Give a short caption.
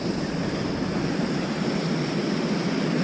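Waves breaking and washing up a sandy beach in a continuous rush, in a high winter surf.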